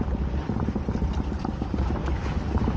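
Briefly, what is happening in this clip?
Wind buffeting the microphone over water splashing and slapping against the side of a small inflatable boat.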